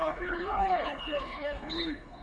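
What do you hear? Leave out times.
Several voices calling and shouting across an outdoor soccer field, the words not clear.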